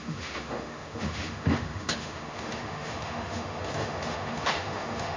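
A metal spoon stirring pork and vegetables in a stainless steel pot: faint scraping with a few light clicks and knocks.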